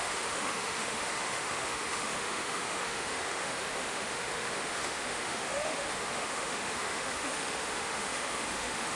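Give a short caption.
Steady rain falling on a pond and wet concrete: an even, unbroken hiss of water, with faint voices now and then.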